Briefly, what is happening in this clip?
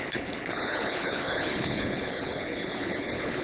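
Lighter clicked a few times.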